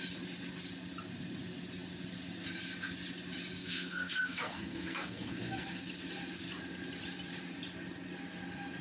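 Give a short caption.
Lathe running with a large diesel engine crankshaft turning in it: a steady hiss over a low steady hum.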